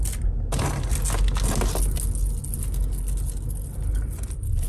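Hands rummaging in a heap of costume jewellery. About a second in there is a rustling burst of beads and chains shifting that lasts about a second, followed by quieter small clicks as a chain is handled and untangled.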